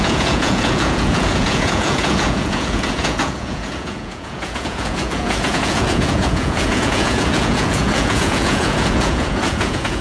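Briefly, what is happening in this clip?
New York City subway train pulling away: its electric traction motors whine at a steady pitch.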